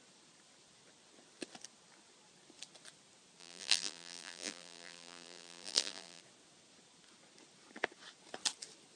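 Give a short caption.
A golden retriever chewing a wooden stick.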